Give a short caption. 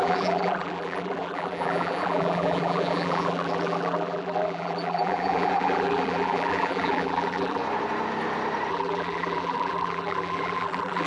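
Go-kart running on track.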